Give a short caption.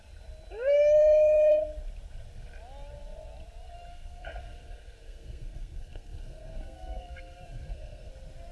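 Humpback whale calls heard underwater.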